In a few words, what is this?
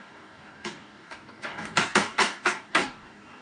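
cat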